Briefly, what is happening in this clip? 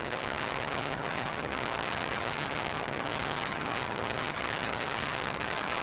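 Steady rush of wind and propeller noise picked up on board a Hobbyking Bixler RC plane in flight, from its electric motor and pusher propeller, with a faint steady whine running through it.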